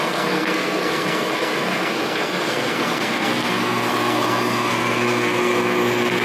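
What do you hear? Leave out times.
Electric motor running steadily, spinning a wooden bandsaw wheel on its shaft, with a steady hum.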